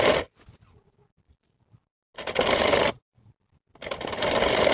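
Sewing machine stitching in three short runs: a brief one at the start, another about two and a half seconds in, and a longer one from about four seconds in. Each run is a fast, even patter of stitches, with pauses between runs.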